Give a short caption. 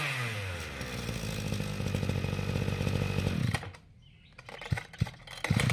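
Small two-stroke brush-cutter engine, a 26 cc Maruyama KC26A, catching at once on a pull of the recoil starter and running.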